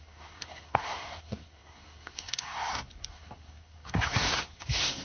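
Rustling of a long-sleeve shirt being handled and turned over, in a few short bursts with a small click early on, the loudest rustles a little past the middle.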